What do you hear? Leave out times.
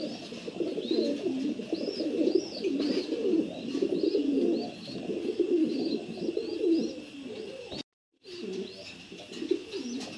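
Pigeons cooing continuously, a dense low pulsing coo.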